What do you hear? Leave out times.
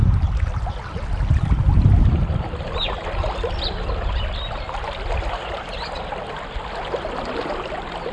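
River water flowing and lapping around a small drifting boat, with an uneven low rumble that swells and fades.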